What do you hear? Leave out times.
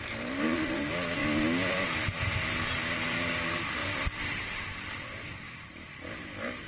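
Motocross dirt bike engine being ridden hard, its pitch rising and falling over and over as the rider opens and shuts the throttle through corners and straights, recorded from the rider's helmet. Short knocks are scattered through it.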